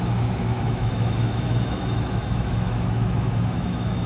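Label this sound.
ambient hum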